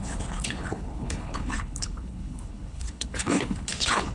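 Close-up chewing of yogurt with crunchy chocolate flakes: faint at first, then several louder crunches in the last two seconds.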